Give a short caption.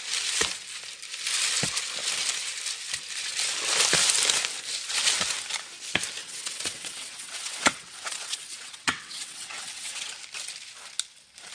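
A metal-bladed digging tool scraping and chopping into soil, roots and dry leaf litter to dig out a bamboo shoot: many sharp ticks and crunches.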